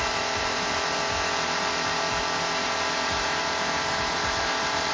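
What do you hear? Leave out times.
Turbocharged four-cylinder test engine running hard at high speed and load.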